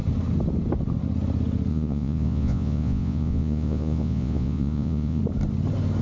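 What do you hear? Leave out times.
Motorcycle engine running steadily, its pitch shifting a little now and then.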